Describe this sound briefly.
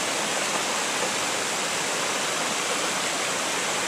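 Mountain river spilling down a low stepped weir and over rock ledges in small cascades: a steady, even rush of water.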